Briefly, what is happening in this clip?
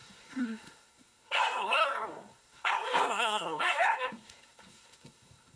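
Ten-week-old Alaskan Malamute puppies barking and yipping in play: two loud bursts of high-pitched barks.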